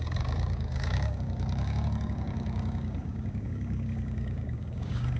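Lifted Toyota 4Runner's engine running steadily at low revs while crawling through deep snow.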